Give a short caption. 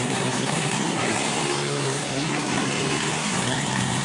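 Several demolition derby cars' engines running and revving hard together, rising and falling in pitch as the cars ram one another, with a few sharp bangs of metal on metal from the collisions.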